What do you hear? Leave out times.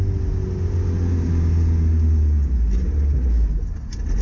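Turbocharged Honda D16Z6 1.6-litre four-cylinder heard from inside the car while driving. It pulls hard through two gears.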